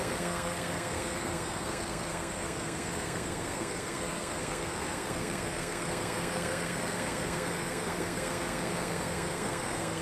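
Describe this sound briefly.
Electric motor and propeller of a Flyzone Beaver RC plane heard from an onboard camera in flight, over a steady rush of air.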